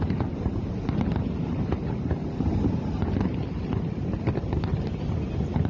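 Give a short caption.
Wind buffeting the microphone in a steady low rumble, with many short pops and crackles of distant fireworks scattered through it.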